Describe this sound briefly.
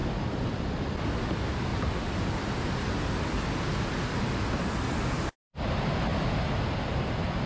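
Loud, steady rush of river whitewater from a wide waterfall and its rapids.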